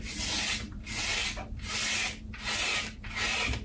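Gillette Fusion cartridge razor scraping through shaving cream and stubble on a bald scalp: about five short, faint strokes, one roughly every three-quarters of a second.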